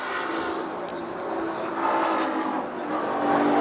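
Trackside sound of GT race car engines running at speed as the cars pass, growing louder near the end.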